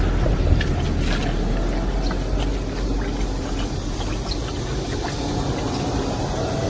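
Mini pig with its snout in a tub of ice water, sloshing the water and crunching ice, heard as scattered small clicks and splashes. A steady low rumble runs underneath and is the loudest part.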